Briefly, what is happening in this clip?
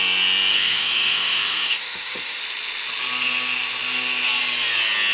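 Handheld angle grinder with a cut-off disc cutting through white PVC vent pipe.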